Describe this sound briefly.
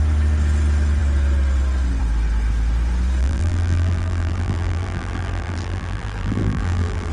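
Diesel engine of heavy earthmoving machinery running steadily with a deep hum.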